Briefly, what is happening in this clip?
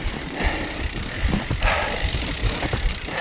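Mountain bike rolling down a wet dirt forest trail: tyre noise on dirt and roots, with frequent short knocks and rattles from the bike over bumps.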